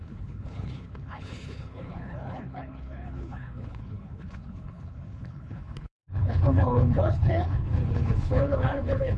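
A small boat's outboard motor runs as a steady low drone, loud from a cut about five and a half seconds in, with voices talking over it. Before the cut, a quieter steady low hum sits under faint voices.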